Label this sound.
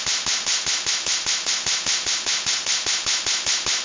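pulsed laser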